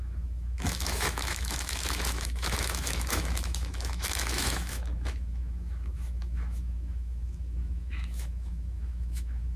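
Paper and plastic wrappers of injection supplies being torn open and crinkled by hand: a dense run of tearing and crinkling for about four seconds from half a second in, then a few scattered crinkles. A steady low hum runs underneath.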